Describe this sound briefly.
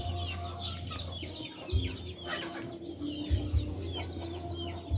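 Chickens.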